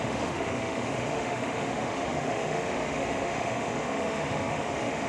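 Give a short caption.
A machine running steadily: a constant drone with a steady hum, unchanging throughout.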